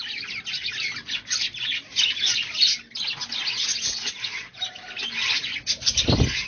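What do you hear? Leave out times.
A flock of budgerigars chattering without pause, a dense stream of quick high chirps and squawks overlapping one another.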